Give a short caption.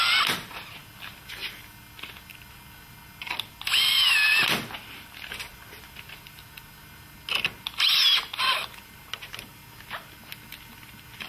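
Cordless drill-driver screwing window fittings to a PVC sash.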